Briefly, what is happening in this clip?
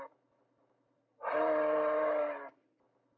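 A moose calling: three loud, steady-pitched calls.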